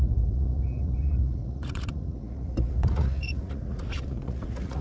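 Camera shutter of a Sony A7R IV firing a short rapid burst about two seconds in, followed by scattered light clicks and knocks from handling the camera on its gimbal mount, over a steady low rumble.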